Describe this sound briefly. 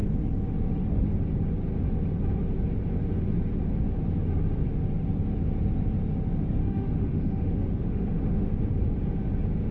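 New Holland CR 5.85 combine harvester running steadily under load while harvesting, heard from inside the cab: a dense, even low drone of engine and threshing machinery with a faint steady whine above it.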